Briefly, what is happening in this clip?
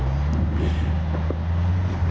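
Range Rover Sport engine revving under load on a loose rocky climb.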